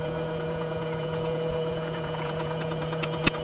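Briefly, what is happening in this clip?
Stepper motors of a homemade Arduino grbl pen plotter whining at one steady pitch as the paper bed is driven along its threaded rods.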